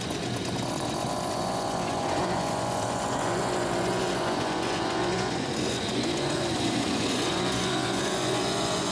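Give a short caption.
Several vintage 50cc two-stroke moped engines running as riders pull away.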